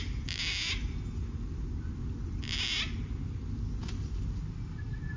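Gang-gang cockatoo giving three harsh, rasping calls: two close together, then one more about two seconds later.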